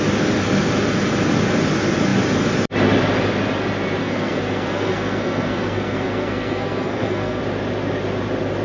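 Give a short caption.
Steady roar of running machinery, even and unbroken.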